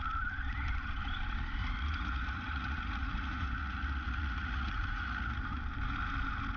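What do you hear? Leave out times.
Onboard sound of a radio-controlled buggy driving on asphalt. A steady motor whine climbs in pitch several times as the car speeds up, over a heavy rumble of tyres and road vibration.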